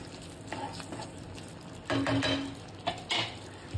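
Wooden spatula knocking against a cooking pan a few times while stirring a thick sauce, the loudest knocks about two seconds in, over a low steady hiss from the pan.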